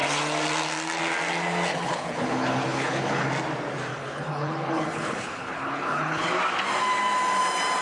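Fiat 500 engine revving up and down as the car is driven hard. A steady high-pitched squeal joins about six and a half seconds in.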